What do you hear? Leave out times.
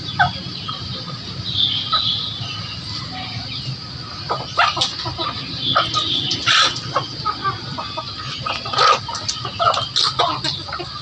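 A flock of free-range native chickens clucking as they peck at scattered feed.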